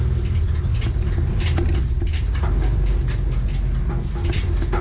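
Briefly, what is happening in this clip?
Small motorcycle engine of a motorcycle-tricycle with a covered cab running steadily as it is ridden over a rough dirt yard, with frequent rattles and knocks from the cab and frame.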